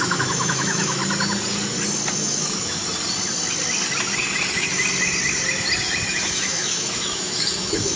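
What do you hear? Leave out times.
Outdoor nature ambience: insects chirring steadily at a high pitch.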